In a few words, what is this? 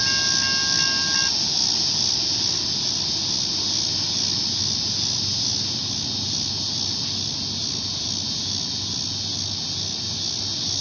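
crossing bell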